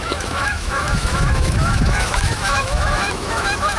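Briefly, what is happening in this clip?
A flock of Canada geese honking in flight: many short, overlapping calls all the way through. Two stretches of low rumble on the microphone break in.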